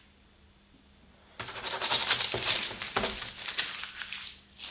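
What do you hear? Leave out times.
A sheet of paper being handled and crinkled.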